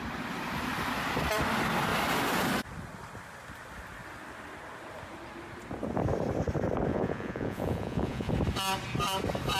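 Mack dump truck passing, its noise building and then cutting off abruptly about a third of the way in. A second heavy dump truck's diesel engine then pulls away, and a horn gives three short toots in the last second or so.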